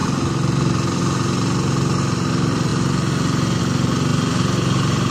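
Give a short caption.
Yamma 12 hp single-cylinder diesel engine of a turtle-type floating tiller running steadily while the machine works deep, soft paddy mud.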